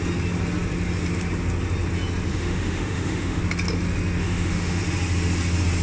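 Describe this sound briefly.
A steady, low mechanical hum with a deep drone.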